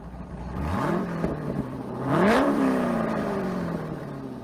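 Car engine accelerating, climbing in pitch about a second in and again, loudest, at about two and a half seconds, then falling slowly in pitch as it fades away.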